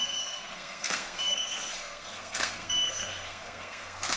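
A camera shutter firing about every one and a half seconds, three shots in all. Each shot is followed a moment later by a short, steady, high beep from the studio flash, signalling that it has recycled and is ready to fire again.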